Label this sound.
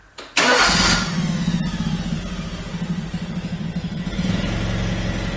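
engine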